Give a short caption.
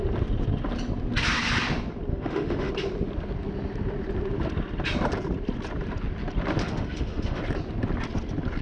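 Wind rushing over the microphone and an alpine mountain coaster cart's wheels rumbling along its tubular steel rails, with frequent short, sharp clacks as it runs.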